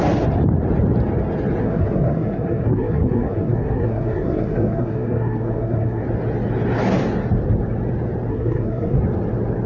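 Steady road and engine rumble inside a moving car's cabin, with two brief whooshes, one at the start and one about six and a half seconds in.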